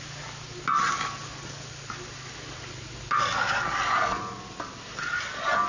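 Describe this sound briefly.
Food frying in hot oil in a wide iron pan.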